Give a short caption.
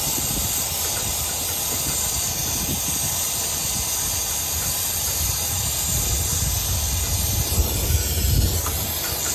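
Brazing torch flame hissing steadily as it heats the copper tubes of a heat exchanger coil to braze up leaking holes, with a few dull low bumps.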